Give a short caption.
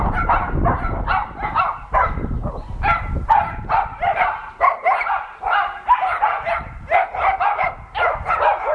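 A group of kennelled dogs and puppies barking and yipping without pause, many barks overlapping into one continuous chorus.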